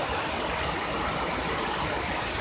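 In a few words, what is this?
background noise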